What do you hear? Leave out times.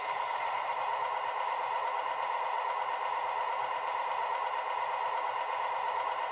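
Model ALCO diesel locomotive's sound decoder (Soundtraxx Tsunami2) playing a steady engine idle through a tiny ESU sugar cube speaker, thin and without bass.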